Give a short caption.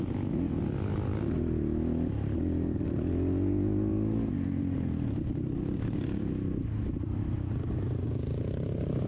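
Chinese 250 cc dirt bike engine running under load on a rough, rocky dirt track, the revs rising and falling with the throttle, with clattering from the bike jolting over ruts and stones.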